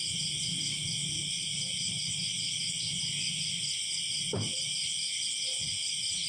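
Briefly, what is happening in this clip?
Night chorus of crickets, a steady high-pitched trilling throughout.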